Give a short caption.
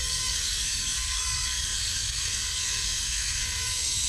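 Wind buffeting the microphone as a zipline trolley runs at speed along the steel cable.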